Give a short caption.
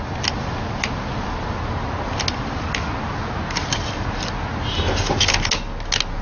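Scattered small clicks and rattles from the mechanism of a Sony OA-D34V 400K floppy drive being worked by hand with a floppy disk in it, its dried grease freshly softened with silicone spray.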